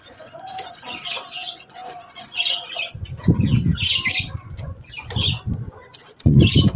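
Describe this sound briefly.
A busy chatter of short, high zebra finch calls, with three low thumps.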